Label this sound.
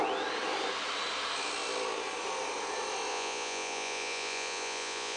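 chop saw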